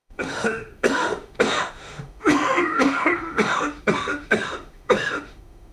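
A person coughing repeatedly, about eight hard coughs in quick succession, each roughly half a second apart, stopping shortly before the end.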